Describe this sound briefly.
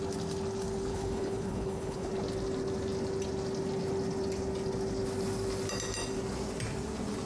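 Salsa hitting a hot pan of onions and sizzling hard.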